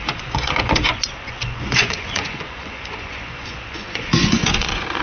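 A metal carabiner clicking and rattling against a steel door hasp as it is unhooked, with one sharp metallic click about one and a half seconds in. A louder clatter about four seconds in as the hasp swings free and the wooden door is opened.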